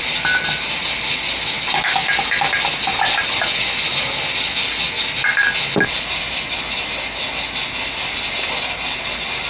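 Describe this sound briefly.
Dishes and kitchen utensils clinking and knocking now and then, over a steady hiss. There are a few clusters of taps.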